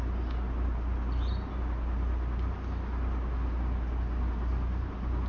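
Steady low rumble and hum of background noise, with a few faint clicks.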